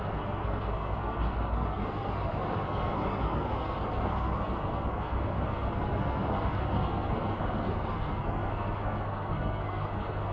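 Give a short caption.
A steady low rumble with a constant low hum, like a vehicle engine idling, with no distinct bangs.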